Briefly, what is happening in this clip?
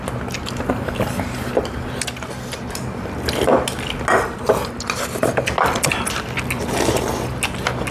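Spoons and chopsticks clicking and scraping against bowls and dishes during a meal, in scattered short clicks, over a faint steady low hum.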